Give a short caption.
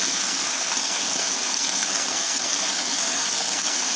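Small waterfall pouring off a rock overhang and splashing into a shallow pool below: a steady, even hiss of falling water.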